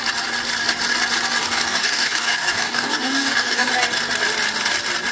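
Electric countertop blender motor running steadily, its blades chopping lemon peel in a little water: a constant whirring hum.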